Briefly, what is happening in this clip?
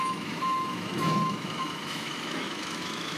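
Front-loading garbage truck reversing.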